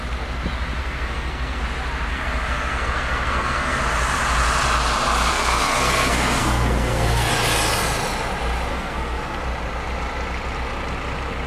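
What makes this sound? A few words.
vehicle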